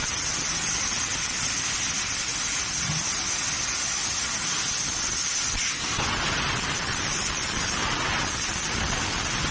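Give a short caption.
4 kW fiber laser cutting head cutting 12 mm stainless steel plate: a steady, loud hiss of the assist-gas jet through the nozzle, with a steady high band on top.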